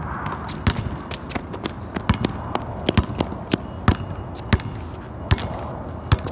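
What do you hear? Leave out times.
A basketball bouncing on an outdoor asphalt court.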